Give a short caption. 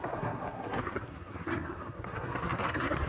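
Strong, gusty windstorm wind buffeting the microphone: a loud, low rushing rumble that swells and eases with each gust, with a few brief knocks.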